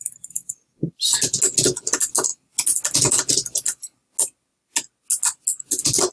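Typing on a computer keyboard: irregular key clicks in quick runs, starting about a second in.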